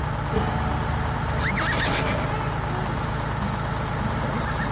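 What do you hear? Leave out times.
Truck engine running steadily.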